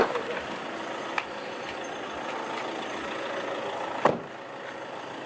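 Car interior noise as the car rolls slowly over a rough road: a steady hiss of engine and tyres, with a few sharp knocks, the loudest about four seconds in.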